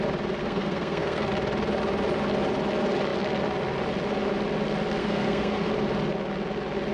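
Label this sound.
helicopter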